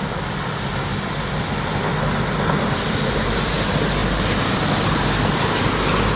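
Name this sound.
diesel locomotive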